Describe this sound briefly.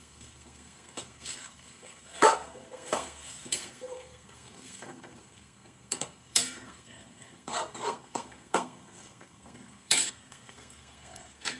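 Metal spatula scraping and clinking against an aluminium wok while stir-frying instant noodles with vegetables, in irregular sharp knocks.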